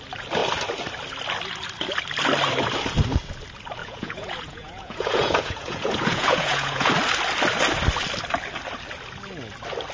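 Water splashing in irregular bursts as large carp and catfish crowded in a net thrash in shallow water, with a couple of dull thumps.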